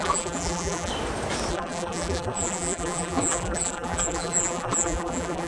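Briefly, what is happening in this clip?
Outdoor natural ambience: runs of short, very high-pitched chirps repeat throughout over a steady background hiss.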